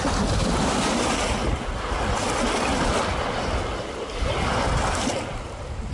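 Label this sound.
lake waves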